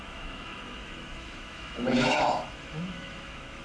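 A short spoken Thai phrase, "mai chop" ("don't like"), about two seconds in, over a low, steady background hiss.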